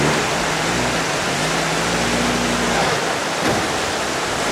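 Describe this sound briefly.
Steady rush of a fast, rocky mountain river, with men's voices talking over it at times.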